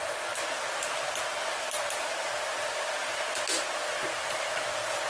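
Light scattered clicks of small metal parts and tools being handled on an Enya 90-4C model glow engine during disassembly, with one sharper click a little before three and a half seconds in, over a steady faint background hum.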